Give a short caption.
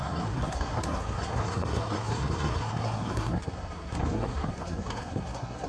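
A vehicle driving slowly on a gravel road, with engine and tyre noise over a steady low hum.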